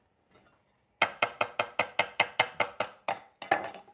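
A chef's knife chopping herbs on a wooden cutting board: a quick, even run of about fourteen knocks, about five a second, each with a short metallic ring from the blade.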